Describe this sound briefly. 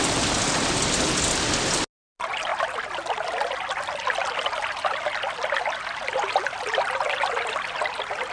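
A run of nature-sound samples from a white-noise sound machine.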